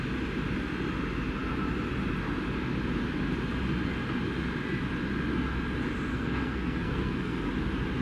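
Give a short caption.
Steady low background rumble that holds evenly throughout.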